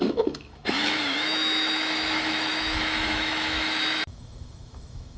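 Cordless drill boring a hole through a PVC pipe cap, running at a steady speed for about three seconds. It starts about half a second in after a few light knocks and stops abruptly.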